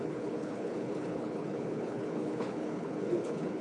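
Steady, even rushing noise with a faint low hum in an okonomiyaki shop, the sound of the room during a pause in the talk.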